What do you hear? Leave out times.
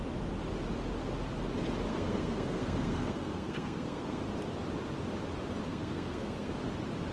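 Steady rush of white water pouring over a river weir into the pool below.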